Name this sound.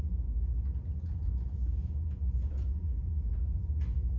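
hum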